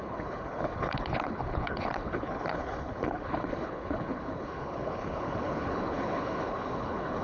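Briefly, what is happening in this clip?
Steady wash of water and wind around a plastic fishing kayak.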